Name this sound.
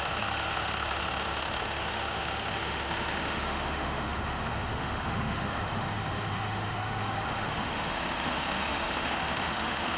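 diesel truck engine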